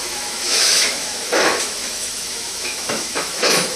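Kitchen items being handled: a short rush of hissing noise about a second in, a knock half a second later, then a few small clicks and a sharper click near the end, like containers or a cupboard being moved.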